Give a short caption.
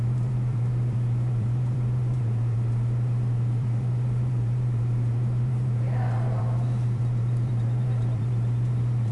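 Steady low mechanical drone, constant in pitch and loudness.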